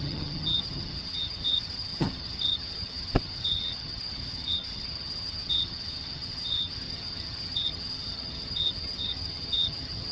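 Crickets chirping: short high chirps about once a second over a steady high insect trill. Two sharp clicks come a little over one and a half and three seconds in.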